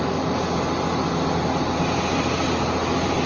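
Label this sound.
sawmill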